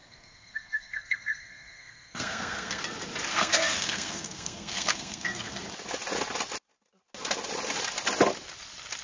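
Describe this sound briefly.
Okonomiyaki frying in a cast-iron skillet: a steady sizzle.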